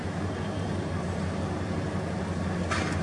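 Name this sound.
diesel locomotive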